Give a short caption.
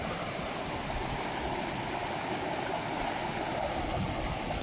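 Shallow mountain stream running over rocks beside a small cascade: a steady rush of water.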